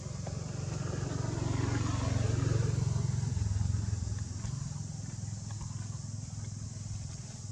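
A motor vehicle's engine passing by, growing louder to a peak about two and a half seconds in and then fading, over a steady high hiss.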